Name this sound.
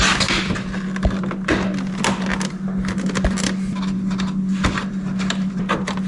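motorcycle trim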